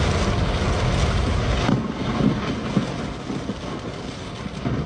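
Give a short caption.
Heavy rain pelting a moving car, heard from inside the cabin along with steady road and engine rumble.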